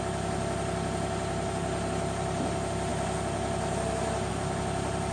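Kubota mini excavator's diesel engine running steadily at an even pitch.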